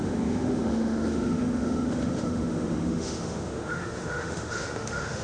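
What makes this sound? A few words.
crow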